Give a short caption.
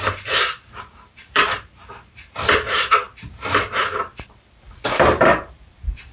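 A knife cutting through a crisp bell pepper held in the hand, making about five short crunching, scratchy cuts.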